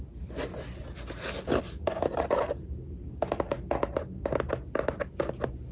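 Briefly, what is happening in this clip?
Fingernails and fingertips tapping and scratching on a corrugated cardboard box.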